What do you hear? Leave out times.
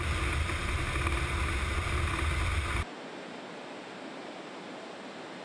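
Loud roar of a military cargo aircraft's engines and rushing air through its open side jump door, heard from inside the cabin, with a deep rumble under a bright hiss.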